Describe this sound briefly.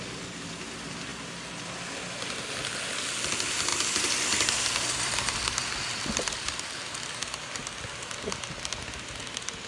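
N scale ALCO PA-1 model passenger train running at high speed.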